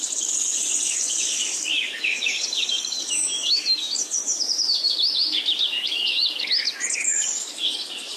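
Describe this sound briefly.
European robin singing.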